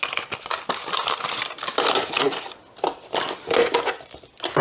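Cardboard box and paper packaging rustling and crinkling as a phone's retail box is handled and repacked, with a couple of sharper knocks near the end.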